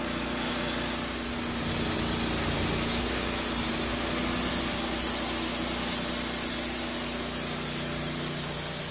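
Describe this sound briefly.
Wood-Mizer LT15 portable bandsaw mill cutting through a log, its gas engine running under load beneath the steady hiss of the band blade in the wood.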